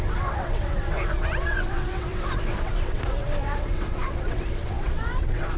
Düsseldorf, am Schürberg, Schlittenbahn - düsseldorf, am schürberg, schlittenbahn
Auf der schlittenbahn, vorbeifahrende Rodler und den Hang wieder hinauf ziehende Kinder und Erwachsene
soundmap nrw - topographic field recordings, listen to the people